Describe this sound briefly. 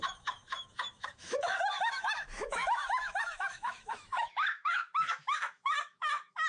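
Hearty laughter in quick repeated 'ha-ha' bursts, each falling in pitch.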